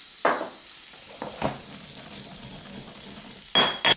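Coriander seeds being pounded with a pestle in a black stone mortar: a couple of softer grinding strikes, then three sharp clinking blows near the end, the first ringing briefly.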